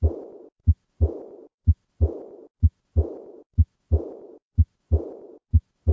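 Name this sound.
heart murmur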